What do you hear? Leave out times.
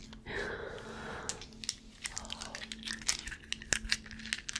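Crinkly packaging being handled and crumpled close to the microphone, with many quick, sharp crackles.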